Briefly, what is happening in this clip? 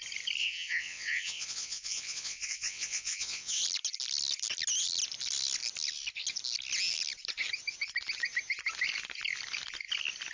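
Swiftlet lure call: a dense, unbroken chorus of edible-nest swiftlets chirping and twittering, many high-pitched rapid notes overlapping. It is the playback that draws swiftlets in to roost and nest in a swiftlet house.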